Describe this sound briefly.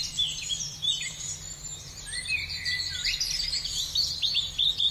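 A chorus of songbirds singing and chirping at once: many quick high chirps and trills overlapping without a break, over a faint steady low hum.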